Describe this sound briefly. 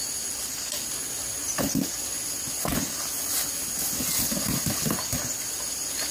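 A few scattered knocks and taps over near silence.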